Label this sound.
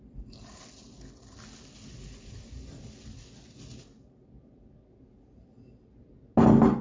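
pouring oats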